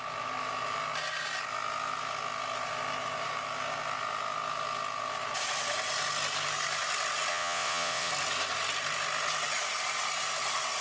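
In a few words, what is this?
belt grinder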